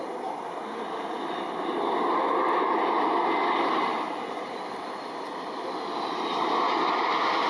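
The CFM LEAP-1B turbofan engines of a Boeing 737 MAX 8 airliner on final approach to land make a steady rushing noise. It swells about two seconds in and again near the end, then cuts off suddenly.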